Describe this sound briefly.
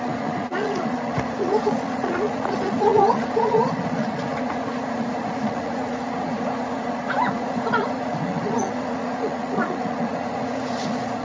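Bathroom exhaust fan running with a steady hum, under faint, low voices.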